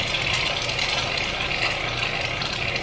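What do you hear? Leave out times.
Aerosol can of vanilla Whipshots whipped cream hissing steadily as it is pressed to dispense.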